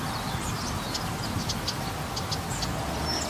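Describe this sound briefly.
Outdoor nature ambience: high chirps and fast trills from small birds and insects over a steady hiss.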